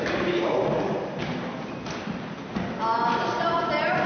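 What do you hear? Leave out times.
Thuds of a gaelic football being passed and caught on a wooden sports-hall floor, echoing in the large hall, with players' voices calling out between them.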